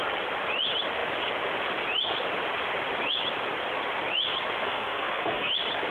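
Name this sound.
bird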